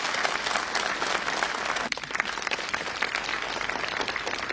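A large audience applauding, many hands clapping at once, easing slightly after about two seconds.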